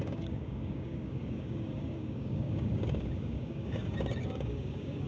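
Steady low rumble of road and wind noise from inside a moving battery-powered electric rickshaw, with a couple of brief louder rattly patches about two and a half and four seconds in.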